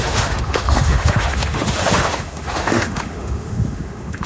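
Shallow seawater sloshing and splashing as someone wades through it and reaches a hand down into the water to feel along the muddy bottom. It is busiest at the start and eases off later.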